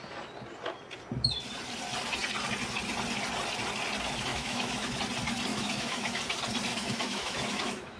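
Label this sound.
tap water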